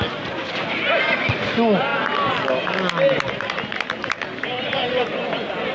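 Players shouting and calling to each other across an outdoor football pitch, with a quick run of sharp clicks from about two to four and a half seconds in.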